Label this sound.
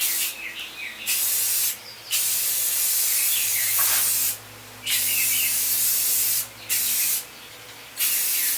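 spray paint can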